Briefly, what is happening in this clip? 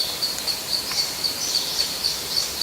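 Forest ambience.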